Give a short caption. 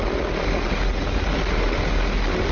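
Tour helicopter in flight with its doors off: loud, steady rotor and engine noise mixed with wind rushing through the open cabin.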